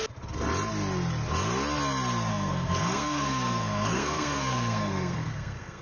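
Suzuki Gixxer SF 150's single-cylinder four-stroke engine being revved in throttle blips. It rises and falls four times, three close together and then one more near the end, dropping back toward idle in between.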